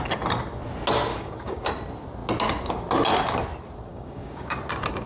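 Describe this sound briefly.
Hand work on a smart deadbolt's metal mounting plate as it is fitted and screwed to the door: irregular clicks, taps and small metal rattles, coming in clusters.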